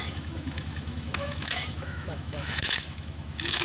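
Wooden stick cracking and splintering as it is levered between two tree trunks to break it. There are a few small cracks, a sharp snap just before three seconds in, and a louder splintering crackle near the end.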